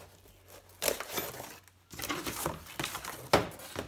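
Tin snips cutting through corrugated cardboard, and the cardboard rustling and scraping as the cut-out piece is pulled free. The sounds come in irregular bursts, with a sharp click shortly before the end.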